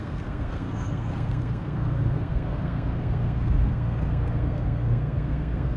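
Steady low rumble of a distant motor over outdoor background noise, growing a little louder about two seconds in, with a few faint light ticks.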